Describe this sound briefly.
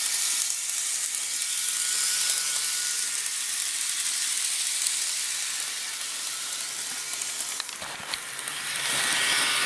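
Bachmann HO-scale EMD F7 model locomotive running around the track: its small electric motor and gears whine and buzz steadily, the pitch wavering a little.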